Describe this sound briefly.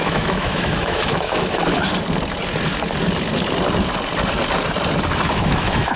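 Specialized Turbo Levo electric mountain bike riding down a dirt forest trail: a steady rumble of tyres on dirt and leaf litter, with frequent knocks and rattles from the bike over bumps.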